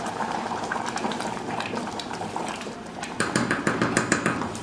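Wooden spoon stirring a pot of white bean stew as it simmers down to thicken its sauce, with a quick run of knocks and scrapes of the spoon against the metal pot in the second half.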